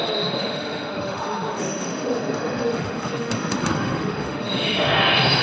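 Basketball being dribbled on a wooden court in a large echoing gym, with players' and spectators' voices that grow louder about four and a half seconds in.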